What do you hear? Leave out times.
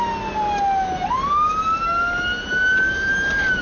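Fire-rescue vehicle's siren on a wail.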